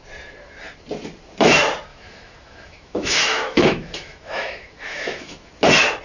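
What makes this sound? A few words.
breathing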